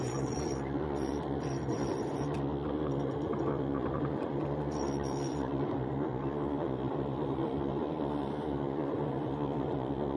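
Spinning reel being cranked steadily, winding in line against a hooked giant freshwater prawn.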